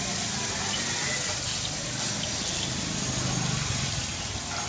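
Battered strips deep-frying in a wok of hot oil: a steady sizzling hiss of bubbling oil. A low rumble swells briefly about three and a half seconds in.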